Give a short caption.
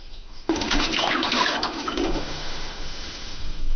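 Water pouring and splashing into a metal bowl as blackberries are rinsed by hand, with scattered drips and small splashes.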